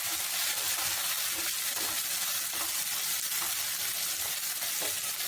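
Green peas and onion frying in hot oil in a pan, a steady sizzle, stirred with a spatula.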